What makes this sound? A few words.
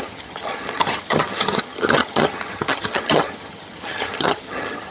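footsteps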